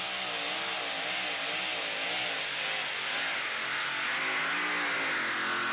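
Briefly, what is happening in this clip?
Modified two-wheel-drive pulling truck's engine at full throttle hauling a pull sled, its pitch wavering up and down through the run.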